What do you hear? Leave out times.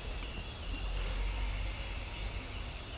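Crickets trilling in a steady night chorus.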